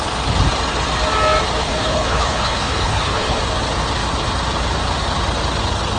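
Steady outdoor road-traffic and wind rumble, with a few brief faint beeps like distant vehicle horns.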